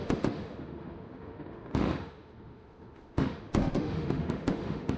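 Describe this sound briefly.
Vivid Pyrotechnics Bloodshot 139-shot 30mm compound firework cake firing: a rapid run of tube launches and mid-air bursts.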